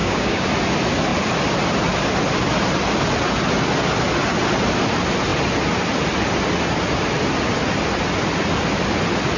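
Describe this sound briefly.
Storm runoff rushing through a flash-flooded arroyo channel that is running full after rain: a steady, very loud rush of fast water.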